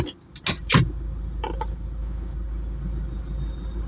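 Two sharp clicks in quick succession about a second in, then the steady low rumble of a Toyota Fortuner SUV's engine running, heard from inside the cabin.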